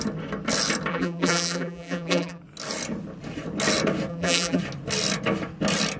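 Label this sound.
ratchet wrench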